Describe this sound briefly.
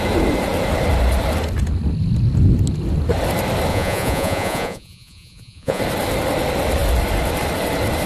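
Metal lathe running, turning a white plastic workpiece in its three-jaw chuck. It is a steady machine noise with a faint high whine.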